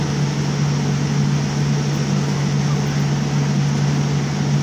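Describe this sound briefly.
Steady cabin noise of a jet airliner on the ground, heard from a window seat: a constant low hum with an even rushing noise over it, unchanging throughout.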